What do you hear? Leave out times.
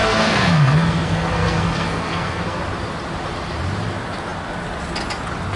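Steady low engine hum.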